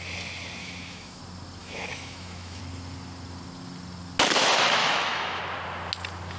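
A single shot from a Glock 41 .45 ACP pistol a little over four seconds in. The report is sharp and loud and fades over about a second and a half, followed by one short, sharp tick.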